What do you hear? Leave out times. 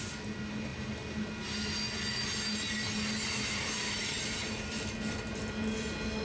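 Union Pacific manifest freight train's cars rolling past close by: a steady rumble of steel wheels on rail, with high-pitched wheel squeal through much of it.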